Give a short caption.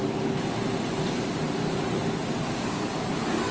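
Pickleball injection molding line running: a steady machinery noise with a constant hum, and a few faint mechanical clicks from the automated handling gear.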